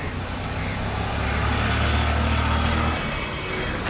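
Low, steady engine hum that swells to its loudest about two seconds in and stops abruptly a little after three seconds.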